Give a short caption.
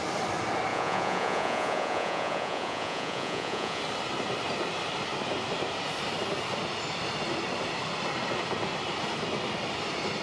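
Container freight train running past: a steady, dense rumble and clatter of wagon wheels on the rails.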